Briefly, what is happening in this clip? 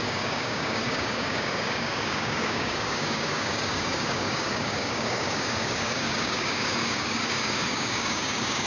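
Fountain jets splashing into a pool: a steady rush of falling water.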